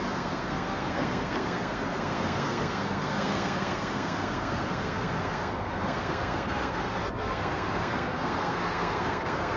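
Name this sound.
traffic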